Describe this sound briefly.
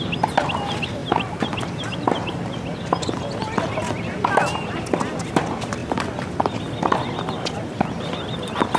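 Tennis balls struck by rackets and bouncing on a hard court during a rally.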